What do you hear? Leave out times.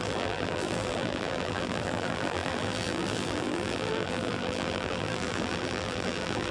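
Freight train cars (tank cars and covered hoppers) rolling past steadily, a continuous rumble and clatter of steel wheels on rail, with a faint steady squeal running under it.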